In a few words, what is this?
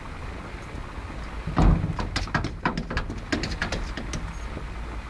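glass door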